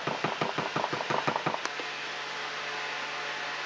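Plastic onion-powder shaker shaken over a pot: quick, even rattling taps, about six or seven a second, that stop about two seconds in. A steady low hum stays underneath.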